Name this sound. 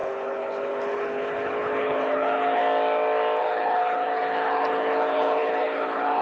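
boat engine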